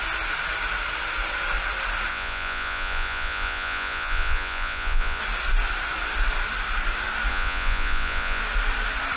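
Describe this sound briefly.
HVLP gravity-feed spray gun spraying base coat at about 29 psi.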